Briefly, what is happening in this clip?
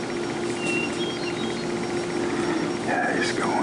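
A steady low hum runs throughout.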